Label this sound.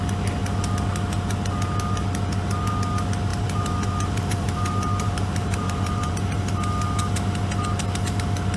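backup alarm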